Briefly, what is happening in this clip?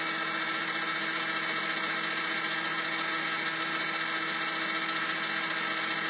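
Electric motor driving a bronze pump through a V-belt and pulleys, running at a steady speed with a constant hum and whine made of several held tones.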